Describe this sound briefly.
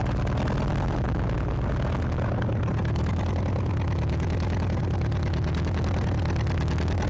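Soméca SOM 40 tractor engine running steadily at a constant speed, a loud even low note. It has just been started after standing unused for a year and is still blowing thick exhaust smoke.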